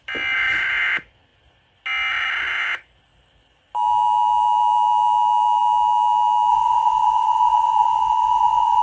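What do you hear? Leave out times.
Emergency Alert System signals for a hurricane warning.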